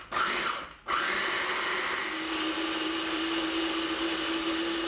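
Kenwood food processor blending a wet marinade into a paste. It gives a short pulse, then runs steadily from about a second in, and a steady motor hum settles in partway through.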